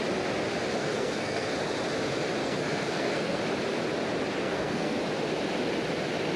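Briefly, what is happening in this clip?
Mountain stream running high, rushing over boulders and small cascades in a steady roar of water.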